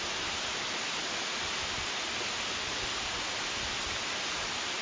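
Waterfall pouring over rock into a plunge pool: a steady, loud rush of falling water.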